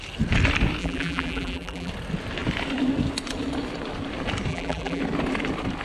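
Mountain bike rolling down a gravel trail: tyre noise on the loose gravel and the bike rattling over bumps, with wind on the microphone. A heavier thump about half a second in.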